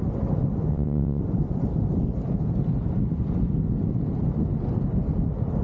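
Wind buffeting a roof-mounted camera's microphone over the steady low rumble of a 4x4 driving on a sandy dirt track.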